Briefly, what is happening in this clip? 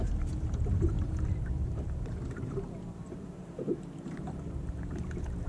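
Wind and water around a small fishing boat at sea: a steady low rush with scattered knocks.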